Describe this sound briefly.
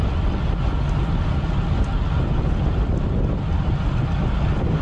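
Steady wind noise rushing over the microphone of a camera on a racing bicycle, loud and unbroken, heaviest in the low end.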